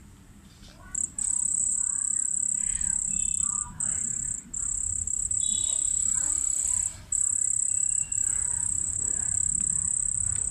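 A cricket trilling: a steady high-pitched buzz that starts about a second in and breaks off briefly a few times before running on.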